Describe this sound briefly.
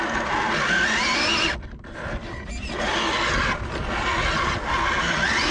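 Electric motor and gearbox of a radio-controlled scale crawler truck whining under throttle.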